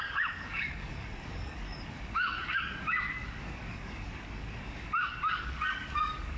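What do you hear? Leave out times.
Small Pomeranian-type dogs yapping rapidly at a bigger dog, in three bouts of quick high-pitched yaps with short pauses between them.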